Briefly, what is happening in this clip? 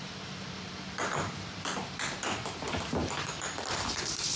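Small hard ball clicking and bouncing on a hardwood floor as a cat bats it.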